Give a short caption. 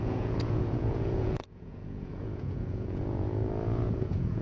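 Single-cylinder four-stroke ATV engine running under load on a rough trail, its revs rising and falling with the throttle.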